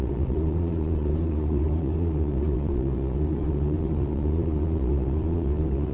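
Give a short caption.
Steady rumble of engine and airflow noise inside a jet airliner's cabin, heard from a window seat in flight.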